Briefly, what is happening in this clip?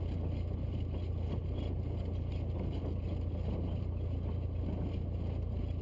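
Steady drone of a Cessna light aircraft's piston engine and propeller heard inside the cabin, with rushing airflow.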